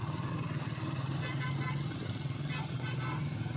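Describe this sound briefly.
Motorcycle engine running steadily through street traffic, with vehicle horns honking.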